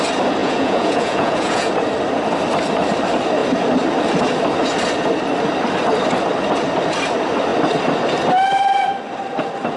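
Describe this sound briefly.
Narrow-gauge steam train running, heard from an open carriage window: a steady rumble with wheels clicking over the rail joints.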